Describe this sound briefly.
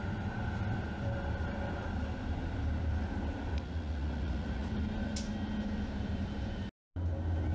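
Tram running, heard from inside the passenger cabin.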